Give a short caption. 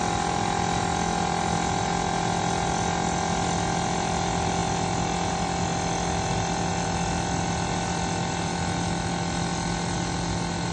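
Woodmaster CNC automatic wood lathe running, spinning and shaping a wooden spindle.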